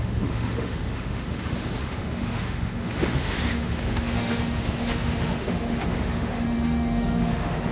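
Wind rushing on the microphone and water washing along a moving gondola, with a steady low hum coming in about three seconds in.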